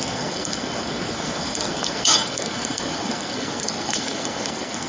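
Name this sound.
skillet sizzling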